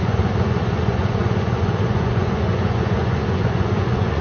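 A vehicle engine idling steadily, an even low rumble.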